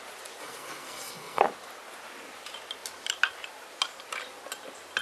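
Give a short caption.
A spoon clinking and tapping against glasses, cups and a glass mixing bowl while ingredients are spooned and stirred: a quick, irregular run of light clinks.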